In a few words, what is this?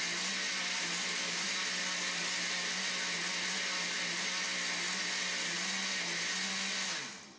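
blender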